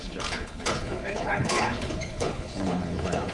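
Indistinct voices of people talking in a room, with several short, sharp clicks scattered through them.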